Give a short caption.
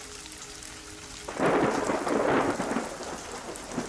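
Thunder with rain: a faint low drone.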